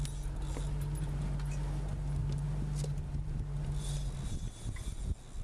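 A small boat's motor running steadily with a low hum, dropping away about four and a half seconds in.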